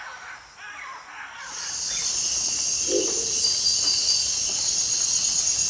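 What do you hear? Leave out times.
Steady high-pitched chorus of insects, crickets or cicadas, as a dense buzz.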